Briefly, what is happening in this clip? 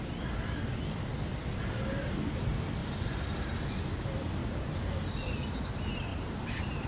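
Outdoor ambience: a steady low rumble with many small birds chirping and twittering throughout.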